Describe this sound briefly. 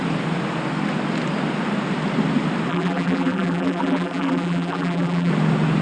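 Water rushing along a moving kayak's hull.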